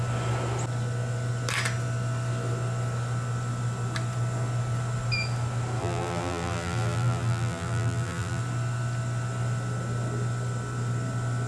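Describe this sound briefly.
Steady electrical hum of the machine shop, with a few sharp metal clicks and knocks as the cast bearing hub and tooling are handled and set in the milling-machine vise.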